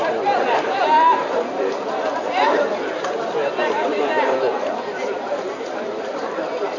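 Spectators' voices chattering, several people talking over one another.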